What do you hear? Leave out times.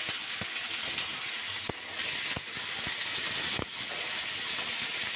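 Chopped ivy gourd, onion, capsicum and potato sizzling steadily in hot oil in a metal wok, with scattered clicks and scrapes of a spatula stirring against the pan.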